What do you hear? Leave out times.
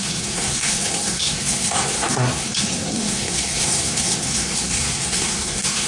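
Hot oil sizzling and bubbling in a pan on a gas hob, with scattered clicks of metal tongs and of a knife and fork on a plate.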